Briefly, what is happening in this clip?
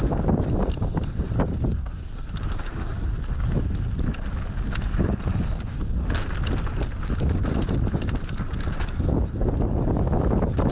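Downhill mountain bike descending a dirt trail at speed: tyre noise over packed dirt and roots, with frequent knocks and rattles from the bike as it hits bumps, and steady wind on the microphone.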